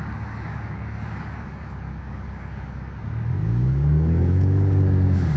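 2015 Ford Mustang's 2.3-litre turbocharged four-cylinder EcoBoost engine through an aftermarket Magnaflow exhaust, heard inside the cabin: a steady low rumble at low speed, then a little over three seconds in the engine pulls away, its note rising in pitch and getting louder before easing off near the end.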